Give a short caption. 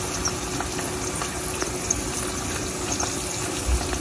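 Hot oil sizzling faintly, with scattered small crackles, around a thin dough pie frying in a pan, over a faint steady hum.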